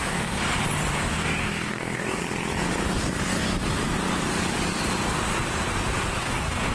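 Road traffic passing close by: a bus and a box truck driving past, their engines giving a loud steady rumble.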